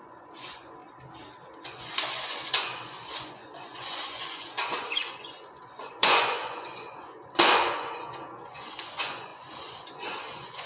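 Metal birdcage being handled at its base: a run of irregular clattering and scraping knocks, the two loudest about six and seven seconds in.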